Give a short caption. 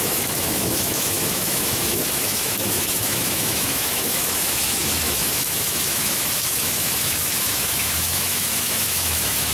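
Torrential rain pouring steadily onto a paved street and leafy trees, a dense continuous hiss.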